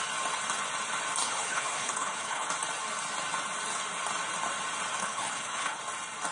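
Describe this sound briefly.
Large hall audience applauding and laughing.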